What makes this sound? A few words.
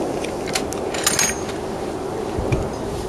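gunshot echo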